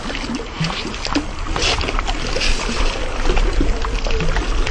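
Water splashing and dripping as a large fish is hauled out of the water by hand, with scattered small knocks and rustles that grow louder.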